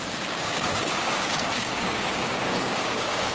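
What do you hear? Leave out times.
Steady rush of sea waves breaking and washing up on the shore, swelling and easing, with two very brief dropouts in the recording.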